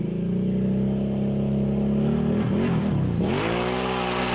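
ATV engine running at a steady throttle, then the revs dip and climb sharply about three seconds in as the quad drives into a mud hole. A rush of splashing water and mud joins it near the end.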